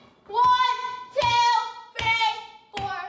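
A boy punching a freestanding rubber BOB punching dummy, about five blows a little under a second apart. Each blow is a sharp smack followed by his short, loud held shout.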